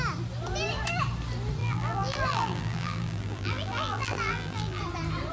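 Children's voices chattering and calling out, high-pitched and rising and falling, with a few sharp knocks in between.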